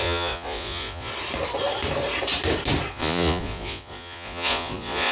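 Boxing gloves thudding into a hanging RDX teardrop punch bag with hook punches: a few lighter hits, a sharp loudest thud about three seconds in, and two more close together near the end.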